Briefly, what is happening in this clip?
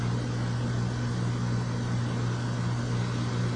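Steady low electrical hum.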